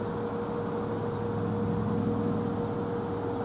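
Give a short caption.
Crickets or other insects chorusing: a steady, high-pitched continuous trill with a fainter, evenly pulsing insect call beneath it. It runs over a low, steady rushing background noise and a faint steady hum.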